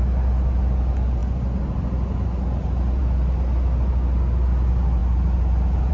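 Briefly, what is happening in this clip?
Steady low drone inside the cabin of a 1996 Mitsubishi Challenger cruising at highway speed: its 4M40 2.8-litre turbo diesel running under load, mixed with tyre and road noise.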